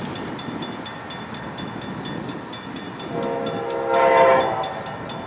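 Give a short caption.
Railroad crossing bell ringing while an approaching diesel locomotive sounds its air horn in the grade-crossing pattern: two long blasts, a short one.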